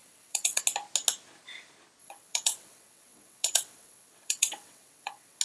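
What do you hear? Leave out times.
Short, sharp computer mouse clicks, a few at a time with quiet gaps between them, about a dozen in all, as on-screen menus are opened and a value is copied and pasted.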